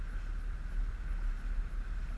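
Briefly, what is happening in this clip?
Wind buffeting the microphone with a heavy, uneven rumble, over the steady drone of the inflatable coach boat's outboard motor running under way.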